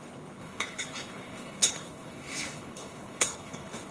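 A metal utensil clinking and scraping against metal bakeware as baked muffins are prised out of the pan: a few short, light clicks spread out, with a softer scrape between them.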